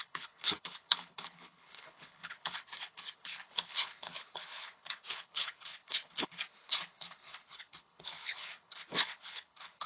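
Wooden spoon stirring dry flour, sugar and cocoa in a plastic mixing bowl: a quick, uneven run of light scrapes and clicks against the bowl, several a second.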